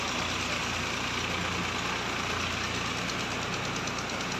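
Heavy construction machinery engines running steadily, a continuous low drone.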